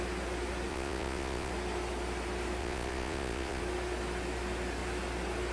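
Steady machine hiss with a low hum and a single steady mid-pitched tone, the running equipment noise of an algae culture room.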